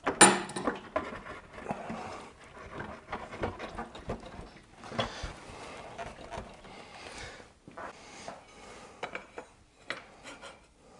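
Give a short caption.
Hands refitting a motorcycle's fuel tank and parts.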